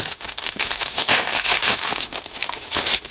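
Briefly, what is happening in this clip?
Foil wrapper of a football trading-card pack crinkling and tearing as it is ripped open by hand.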